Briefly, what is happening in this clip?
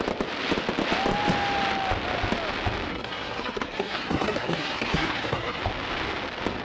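Fireworks display: aerial shells bursting in a dense, continuous stream of bangs and crackling.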